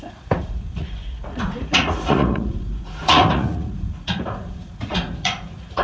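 Knocks and clatter inside an empty horse trailer, with one loud bang about three seconds in.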